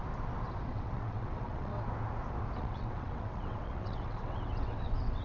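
Steady low outdoor rumble, with small birds chirping in short, wavering notes through the second half.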